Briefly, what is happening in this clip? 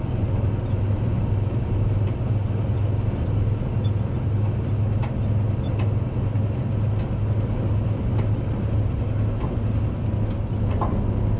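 Semi-truck heard from inside the cab at highway speed: a steady low engine hum and road noise, with scattered light ticks throughout.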